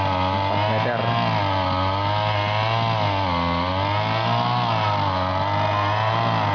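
Brush cutter engine running steadily while cutting grass, its pitch rising and falling every second or so as the load changes.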